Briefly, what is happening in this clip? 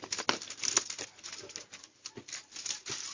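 Dry straw and twigs crackling and rustling, with scattered irregular sharp snaps, as they are handled and fed onto a small open grill fire.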